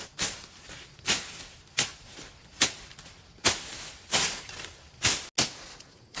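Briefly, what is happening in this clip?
Machete slashing through forest undergrowth.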